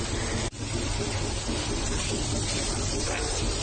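Low hiss of liver in yogurt gravy cooking in a cast iron pan, with a few light scrapes of a metal spoon stirring it against the pan later on. The sound breaks off for an instant under a second in.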